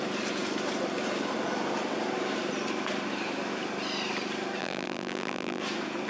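Steady outdoor background noise with a low, even hum, broken by one sharp click about three seconds in and a few faint high chirps just after four seconds.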